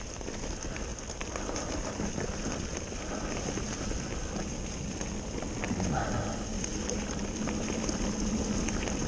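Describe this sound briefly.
Mountain bike tyres rolling fast over a dirt forest track strewn with dry leaves: a steady crackling rustle with small knocks and rattles from the bike.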